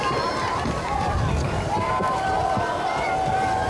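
Distant crowd of spectators shouting and cheering, many faint voices overlapping.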